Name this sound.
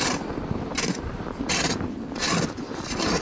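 footsteps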